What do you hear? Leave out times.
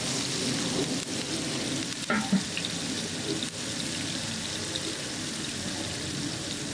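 Sliced onions and whole spices frying in oil in a large aluminium pot, with a steady sizzle.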